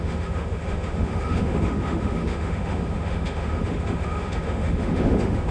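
Steady low mechanical rumble of a running engine or machine, with a faint thin whine and scattered clicks.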